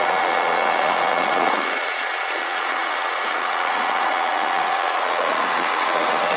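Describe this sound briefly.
Mastenbroek 40/20 tracked drainage trencher working as it cuts a drain trench: its engine and digging gear run at a steady level, with a faint high whine on top.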